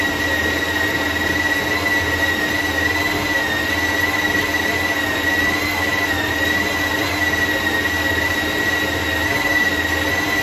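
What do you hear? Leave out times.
Bosch Optimum stand mixer running with a steady high whine over a lower hum as its dough hook kneads whole-wheat bread dough.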